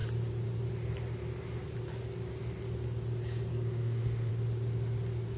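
Steady low hum with a faint even hiss: room tone.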